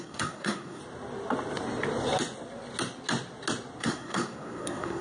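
About ten sharp clicks and taps at an uneven pace as rattan cane strands are worked against a metal flat bar laid across the warp on the chair frame.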